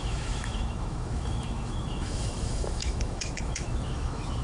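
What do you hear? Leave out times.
Sandhill crane striking the glass window with its beak as it fights its own reflection.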